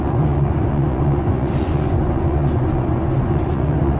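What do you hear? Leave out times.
Steady cabin noise inside a Boeing 737 MAX 8 in flight, its CFM LEAP-1B engines running with a constant low hum under the rush of air along the fuselage.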